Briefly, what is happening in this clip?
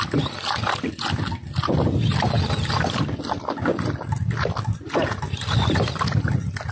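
A hooked fish being fought on a bent jigging rod: irregular clicks and knocks from the reel and tackle over a low, uneven rumble of wind and water.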